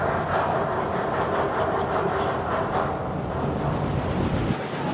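Cargo ship berthing under its bow thruster and engine: a steady, loud mechanical rumble over churning water at the bow. The low hum drops away near the end.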